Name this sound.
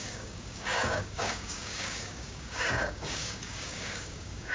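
breathing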